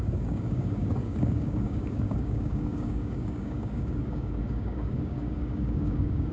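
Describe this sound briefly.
Automatic tunnel car wash heard from inside the car cabin: a steady low rumble of the wash machinery.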